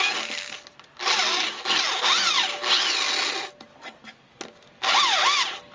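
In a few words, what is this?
electric drill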